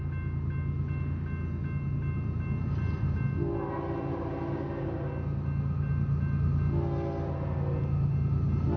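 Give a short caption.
Florida East Coast Railway diesel locomotive approaching a grade crossing, its engine drone growing louder. It sounds its air horn in the grade-crossing pattern: two long blasts, a short one and a final long one. The crossing bell rings steadily underneath.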